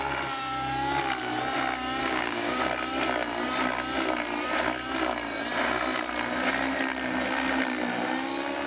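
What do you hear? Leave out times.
Align T-Rex 700N nitro RC helicopter in flight: its two-stroke glow engine and spinning rotors make a loud, continuous whine. The pitch keeps rising and falling as the helicopter manoeuvres.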